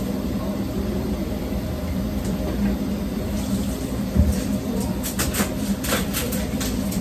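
Kitchen counter work: a few light clicks and knocks of utensils and dishes being handled over a steady low hum. There is a dull thump about four and a half seconds in, then a cluster of clicks over the next two seconds.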